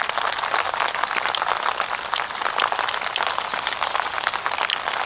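Dense, irregular pattering of water drops, with a few short high peeps about one and a half, three and a half and five seconds in.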